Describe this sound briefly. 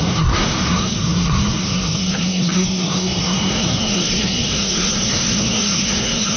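Steady outdoor background of a low hum and a high hiss, with a few light knocks and clicks from handling a fishing rod and reel.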